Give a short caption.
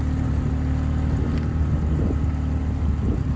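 A small vehicle's engine running steadily while it tows an old combine feeder-house chain dragged over the dirt yard to level the ruts.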